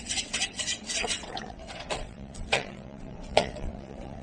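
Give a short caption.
Metal bench scraper cutting through pizza dough and knocking and scraping on a marble counter.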